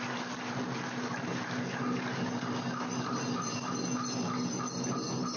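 Water splashing and churning in a water-puppet pool, over a steady low tone. About three seconds in, a quick run of short high pips joins, about three a second.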